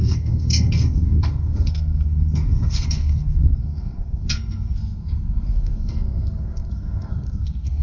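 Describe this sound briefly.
Scattered metal clicks and clinks from a hand ratchet and bolts being worked on a chrome grille guard, over a steady low rumble.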